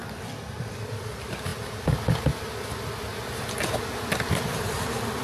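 Swarm of honey bees buzzing steadily around a cardboard box, with a few sharp knocks from the box's cardboard flaps being handled: three loud ones about two seconds in, and several lighter ones a couple of seconds later.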